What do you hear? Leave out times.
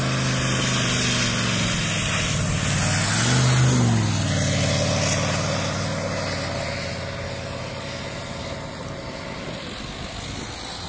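GMC 6.5-litre turbo-diesel V8 held at high revs for a burnout, spinning its rear tyres on wet tarmac.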